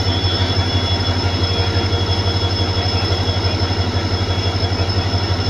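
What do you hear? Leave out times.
Diesel train running steadily as it moves off slowly: a low, even throbbing hum with a faint high whine on top and no wheel clatter.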